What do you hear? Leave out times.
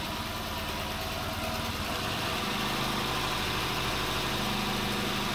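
Fiat 126p BIS's water-cooled two-cylinder engine running steadily, firing on both cylinders after a valve-clearance adjustment.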